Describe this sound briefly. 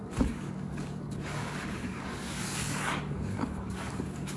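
Soapy yellow sponges squeezed by hands in plastic gloves in a bucket of thick suds.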